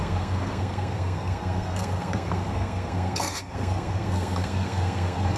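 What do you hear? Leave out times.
Porcelain soup bowls and utensils clinking as bowls of noodle soup are assembled.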